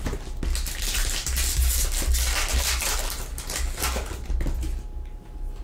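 Foil trading-card pack wrapper crinkling and tearing open, a dense rustle that dies away about four and a half seconds in.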